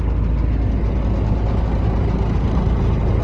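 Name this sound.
truck engine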